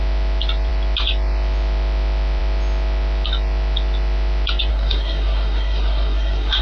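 Computer keyboard keys clicking as text is typed: about nine sharp clicks in small irregular clusters, over a steady low mains hum.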